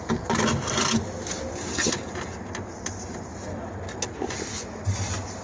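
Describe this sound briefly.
Domestic pigeon slapping its wings at a hand reaching into its wooden nest box: irregular sharp wing slaps and brief flurries of flapping feathers with scuffing on the wood, in several bursts.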